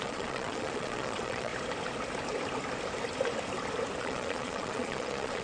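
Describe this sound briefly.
Shallow stream rushing and trickling steadily over boulders below a small dam spillway.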